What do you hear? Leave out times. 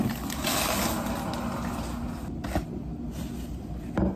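Food-prep handling: a plastic salad container and plastic packaging crinkling and rustling, with a few sharp knocks and clinks of glass bowls and containers set down on the countertop.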